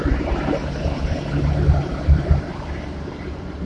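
Low, steady hum of a coach's Thermo King air-conditioning unit running in the cabin, with a few soft low thumps.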